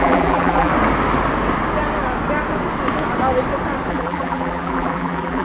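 Steady city street traffic noise, with cars passing on the road.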